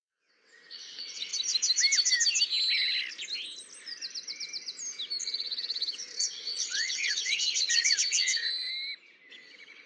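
Birdsong: several birds chirping, with fast trills and short rising and falling whistles over a faint outdoor hiss. It starts about half a second in and cuts off about eight and a half seconds in.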